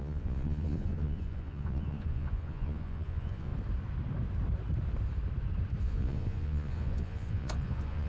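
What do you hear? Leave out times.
Wind buffeting the microphone of a camera on a slowly moving vehicle, over a low rumble of tyres and engine.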